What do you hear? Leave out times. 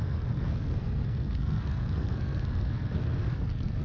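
Loud, steady wind buffeting on the microphone of a camera aboard an open outboard fishing boat running fast through rough, rainy sea.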